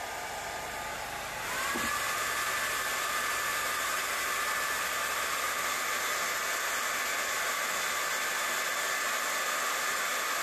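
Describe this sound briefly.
Handheld hair dryer switched on and blowing steadily, a rushing airflow with a motor whine.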